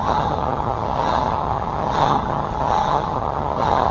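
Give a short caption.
Car road noise inside the cabin while driving.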